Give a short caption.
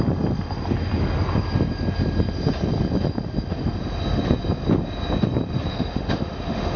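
Diesel-electric locomotives of a departing freight train passing close by at low speed, their engines running loudly and steadily, with thin steady high-pitched whines over the low engine sound.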